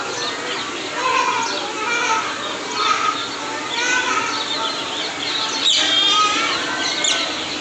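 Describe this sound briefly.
Several birds chirping and calling in quick, repeated short notes over a steady background hiss.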